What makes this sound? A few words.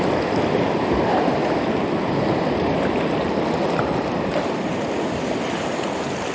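ocean waves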